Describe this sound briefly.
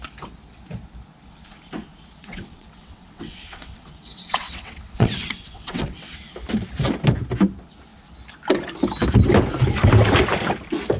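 Knocks and clatter of handling in a small boat.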